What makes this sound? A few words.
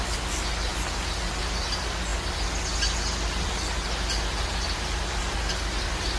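ambient noise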